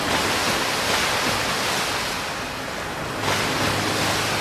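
Sea water rushing and splashing, swelling in two long surges, the second starting about three and a half seconds in.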